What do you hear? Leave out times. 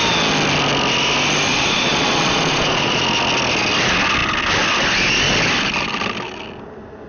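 Electric motor and propeller of a GWS Beaver RC plane whining loudly, heard up close through the onboard camera's microphone with rushing air, its pitch wavering as the plane flies low.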